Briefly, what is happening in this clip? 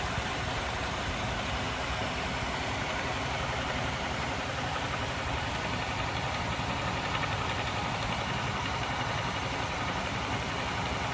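Homemade magnet engine running steadily, its small 12-volt electric motor spinning the crankshafts and rotating magnet assemblies.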